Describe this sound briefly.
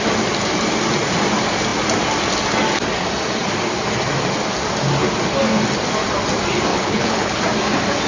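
Steady rain: an even hiss of drops falling on leaves and paving.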